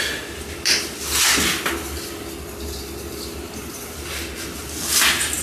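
Glass jar of dried basil being shaken over a bowl of chicken, giving a few short sharp clicks and taps: one about a second in, another half a second later and one more near the end.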